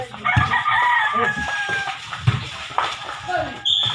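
A rooster crowing once, one long call of about a second and a half that ends on a held note, over crowd voices and the thuds of a basketball being dribbled.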